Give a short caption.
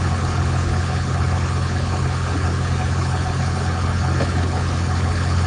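A riverboat's engine running steadily under way: a loud, even, low drone that does not change.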